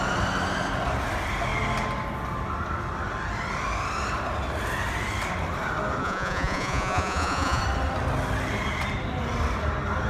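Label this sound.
siren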